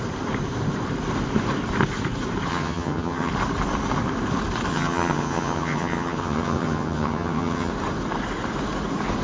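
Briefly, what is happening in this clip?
Skis scraping and hissing over packed snow on a downhill run, with rushing air on the microphone.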